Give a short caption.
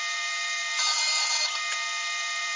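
6090 CNC router's spindle whining steadily as a fine engraving bit cuts lettering into the rim of a metal coin medal.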